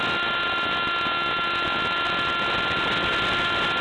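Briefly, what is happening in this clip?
Electric motor and propeller of an RC powered glider in flight, heard through the plane's onboard microphone: a loud, steady whine at constant throttle.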